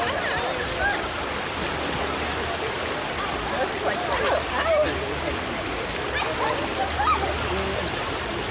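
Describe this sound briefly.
Steady rush of water running down the water slides and pouring out of the slide exits into the pool, with faint voices of people around the pool.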